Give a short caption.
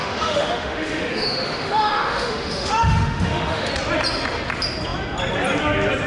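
Dodgeballs bouncing and thudding on a hardwood gym floor during play, with players' voices calling out across the court, all echoing in a large gym hall.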